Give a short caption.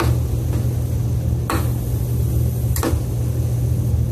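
Opened 5 V electromechanical relay clicking as its coil is switched on and off, the armature snapping the spring-loaded contacts between the normally closed and normally open plates.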